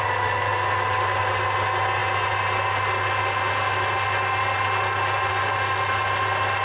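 Sherline micro lathe running at steady speed: an even motor and spindle whine over a constant low hum.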